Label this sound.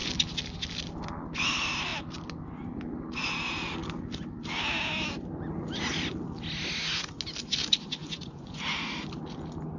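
bowerbird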